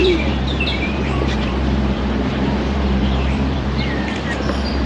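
Small birds chirping: several short calls in the first second and a half and a few fainter ones about four seconds in, over a steady low hum.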